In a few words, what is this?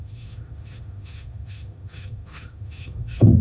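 safety razor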